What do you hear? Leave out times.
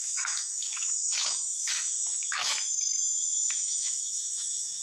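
A steady, high-pitched insect drone, with scattered short crackles and rustles of dry leaves and dirt as the monkeys move over the ground.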